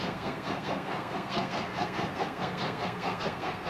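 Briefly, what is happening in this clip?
German class 44 steam locomotive 44 546, a three-cylinder 2-10-0, working hard at the head of a heavy freight train.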